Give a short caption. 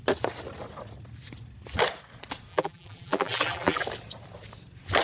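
Ice hockey slap shots off a plastic shooting pad.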